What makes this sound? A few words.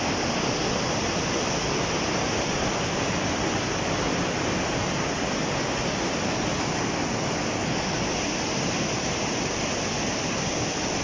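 waterfall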